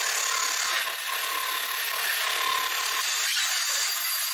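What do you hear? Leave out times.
A power tool working metal.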